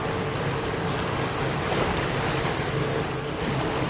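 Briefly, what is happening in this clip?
Large ro-ro car ferry passing close by, its engines giving a steady low hum with a higher steady drone above it, over the wash of choppy sea. Wind buffets the microphone now and then.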